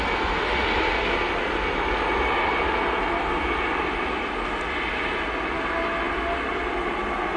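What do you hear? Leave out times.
An Airbus A320-214's twin CFM56 turbofan engines at takeoff thrust on the takeoff roll: a steady rumble with a whine on top. The sound fades gradually as the airliner moves away down the runway.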